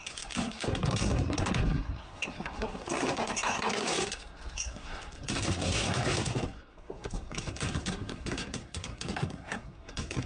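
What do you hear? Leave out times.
Cargo ratchet tie-down straps being handled: steel hooks and ratchet buckles clinking and rattling against each other and the trailer's rail, with the swish of webbing being pulled, in irregular bursts.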